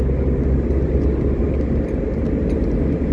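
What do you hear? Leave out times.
A car driving, heard from inside the cabin: a steady low drone of engine and tyres on wet pavement.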